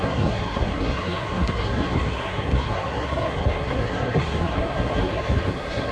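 Steady mechanical rumble with a few faint, even hums above it, continuous and unchanging.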